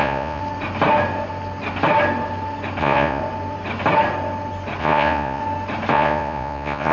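IHC SC150 hydraulic hammer driving a precast concrete pile, striking about once a second, each blow a sharp impact followed by a short metallic ring, over a steady low hum.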